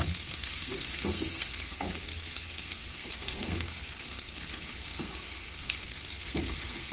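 Sliced onions sizzling steadily in oil in a skillet as they slowly caramelize, with a few soft knocks of utensils and cookware. A single sharp knock right at the start.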